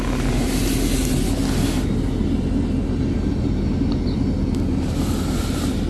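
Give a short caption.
Steady low rumble of the 2019 Ford Ranger's 2.3-litre EcoBoost turbocharged four-cylinder idling, heard from inside the cab.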